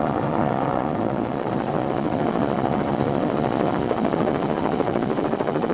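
Helicopter running steadily overhead, a continuous engine-and-rotor noise with a fast, even flutter.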